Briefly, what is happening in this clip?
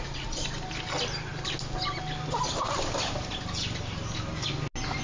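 Chickens clucking now and then, over scattered sharp clicks and rustles.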